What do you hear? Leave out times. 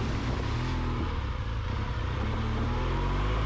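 Honda Africa Twin's parallel-twin engine running under changing throttle, its pitch rising and falling several times, while the motorcycle wades through muddy water with water and mud splashing around it.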